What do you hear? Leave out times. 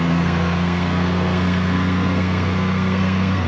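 Triumph Rocket 3 R's 2.5-litre inline-three engine pulling through the gears while being ridden. The revs rise steadily.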